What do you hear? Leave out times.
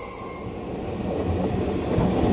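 Electric multiple unit local train coming in along the platform.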